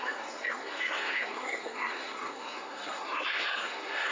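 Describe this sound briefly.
Several wild birds calling over a steady background hiss.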